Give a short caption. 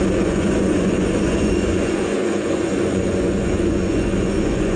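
Steady jet whine and rumble of aircraft ground noise on an airport apron.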